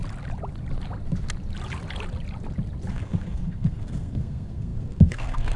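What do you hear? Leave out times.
Water splashing and dripping in several short bursts as a landing net holding a fish is lifted out of the water beside a float tube, over a steady low rumble.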